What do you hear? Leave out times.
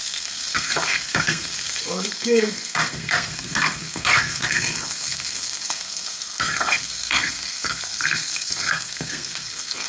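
Mixed vegetables sizzling in a hot frying pan, a steady hiss, while a metal spoon scrapes the pan and clinks against the plate again and again as they are served out.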